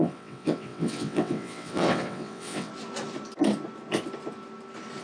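Steel parts of a lathe quick-release tool post clicking and knocking together as the cam is fitted back into the body, with two louder sharp knocks about one and a half and three seconds in.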